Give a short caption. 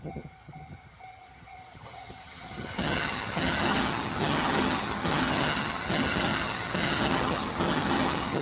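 A level-crossing warning bell rings with a steady, evenly pulsing tone while two electric commuter trains pass close by, one after the other. Each pass is a loud rush of wheels and clickety-clack over the rails that drowns out the bell.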